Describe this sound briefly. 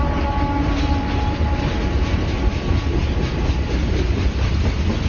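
Freight train passing.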